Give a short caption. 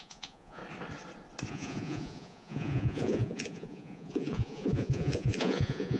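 Handling noise from a furnace draft pressure switch and its rubber hose being worked by hand.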